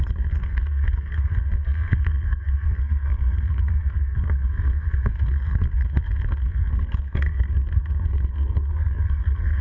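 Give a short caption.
Steady low rumble of wind and trail vibration on an action camera fixed to a mountain bike riding fast down rocky singletrack, with one sharp knock late on.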